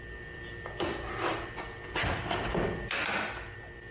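A cardboard presentation box being cut open with a metal utility knife and handled on a granite countertop: a few short knocks and scrapes, then a sharper clack with a brief ring just after three seconds in, as the knife is set down on the stone.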